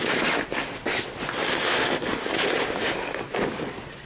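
Bed sheets rustling in a run of swishes, about one or two a second, as a clean fitted sheet is rolled and tucked along a mattress.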